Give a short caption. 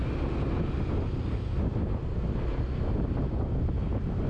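Wind rushing over the camera microphone of a moving motorcycle, steady and loud and heaviest in the low end, with the motorcycle running underneath.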